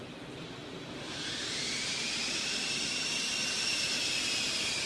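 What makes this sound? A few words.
machine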